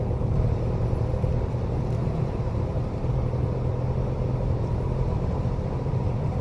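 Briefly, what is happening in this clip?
Small motorcycle engine running steadily at low speed while riding through floodwater, with the wash of tyres in the water and surrounding traffic.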